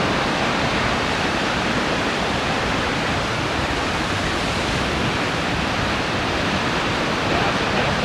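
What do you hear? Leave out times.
Heavy 7–9 ft ocean surf breaking: a continuous, even wash of surf noise.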